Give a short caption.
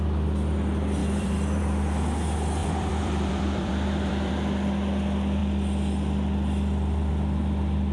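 A passenger train rolling slowly past close by: a WAP-7 electric locomotive.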